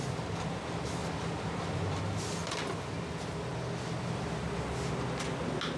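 Steady mechanical hum of running kitchen equipment, with a sharp knock about two and a half seconds in and a lighter click about five and a half seconds in.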